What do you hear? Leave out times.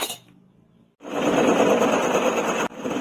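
A few light knocks and clicks of a ruler and pencil being handled on a wooden bench.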